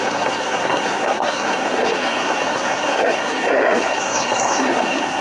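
Vegetable soup simmering in an aluminium mess tin on a camping gas burner: faint steady bubbling with a few light knocks of the wooden stirring spoon. A bird gives a few short high chirps about two-thirds of the way through.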